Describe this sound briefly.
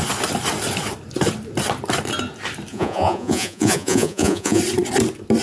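Wire whisk beating thick batter in a stainless steel bowl, a fast steady clatter of metal on metal.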